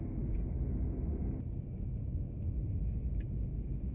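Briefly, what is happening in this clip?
Moving car heard from inside the cabin: a steady low rumble of engine and tyre noise on the road.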